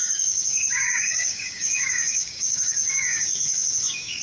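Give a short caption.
Outdoor ambience of insects and birds: a steady, high-pitched insect drone that breaks off briefly a few times, under many short chirping and calling bird notes.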